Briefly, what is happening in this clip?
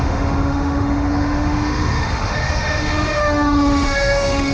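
Electric motor and propeller of a small RC delta wing whining in flight overhead. The motor is a Grayson Hobby Micro Jet V3 2200 kV brushless outrunner. The pitch holds roughly level with small wavers and steps as the throttle and distance change, over a low rumble.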